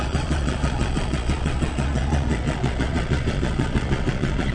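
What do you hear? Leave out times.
Vehicle engine running close by in street traffic.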